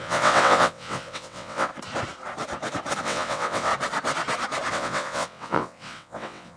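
A stiff scrubbing brush scrubbing a wet, soapy sneaker in quick back-and-forth strokes, several a second.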